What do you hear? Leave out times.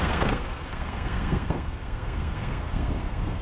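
Diesel engine of a rubbish truck running with a steady low rumble.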